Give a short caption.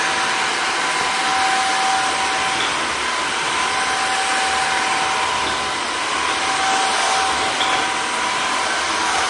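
Shark Anti-Wrap stick vacuum with DuoClean floor head running, steady rushing air with a whine on top, as it sucks up hair.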